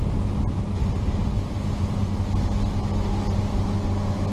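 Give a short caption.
Motorboat engine running steadily under way, a constant hum, with wind on the microphone and water rushing past the hull.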